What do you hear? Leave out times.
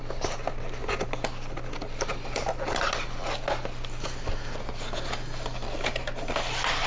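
A small cardboard miniatures box being opened by hand: scattered scrapes, taps and rustles of card and plastic as the flap is worked open and the plastic sprue is slid out.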